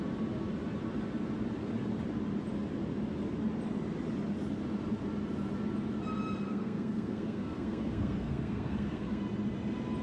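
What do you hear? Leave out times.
New York subway 7 line train running at the station platform: a steady, loud rumble.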